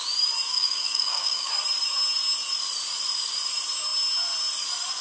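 Dental drill whining at a high, steady pitch over a hiss, spinning up in the first moment and then holding its speed with slight dips.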